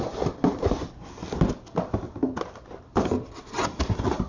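Close handling noise: irregular knocks, rubs and scrapes of hands working against things right by the microphone.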